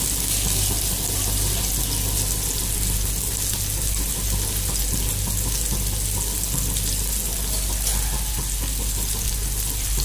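Marinated king fish (seer fish) steaks shallow-frying in oil on a flat iron tawa: a steady sizzle with fine crackling.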